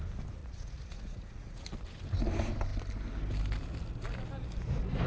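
Wind buffeting the microphone as a steady low rumble, with a few short bursts of talking about two seconds in and again near the end.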